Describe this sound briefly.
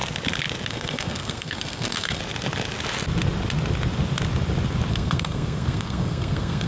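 Rain falling hard, many drops pattering on a surface.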